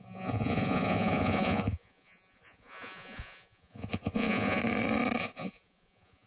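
A sleeping person snoring: two loud snores, each about two seconds long, with a fainter breath between them.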